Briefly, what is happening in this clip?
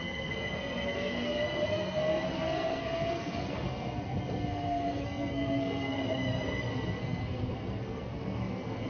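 Southeastern electric multiple units at a station platform: a Class 376 runs in alongside while a Class 465 moves on the next track.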